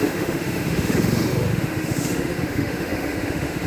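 Motorcycle engine running steadily at road speed, heard from the rider's seat. An oncoming motorcycle rickshaw's engine adds to it as it passes close, loudest about a second in.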